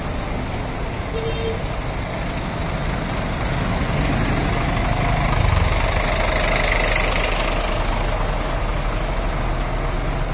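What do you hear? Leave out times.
Road traffic passing: cars and motorcycles go by one after another over a steady low rumble.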